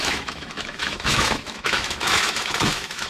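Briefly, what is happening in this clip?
Irregular crinkling and rustling of things being handled.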